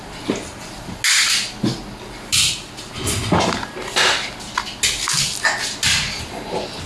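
Handling noise from a plastic power bank and a USB cable: irregular rustles and light clicks, with a sharp click a little past the middle as the USB plug is pushed into the port.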